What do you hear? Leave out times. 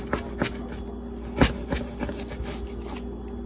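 Kitchen knife slicing raw sirloin steak on a cutting board: irregular soft scrapes and taps, with a couple of sharper knocks of the blade on the board, over a steady low hum.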